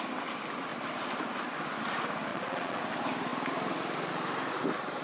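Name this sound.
ambient noise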